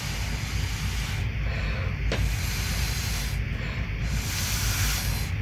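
Three long puffs of breath blown through a drinking straw, each a hissing rush of air, pushing wet poured acrylic paint across a wine glass. A small click comes as the second puff starts.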